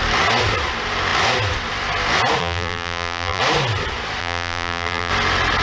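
2019 MV Agusta Brutale 800RR's three-cylinder engine, on its stock exhaust, idling and blipped four times, about one throttle blip a second. Each rev rises and falls back to a steady idle.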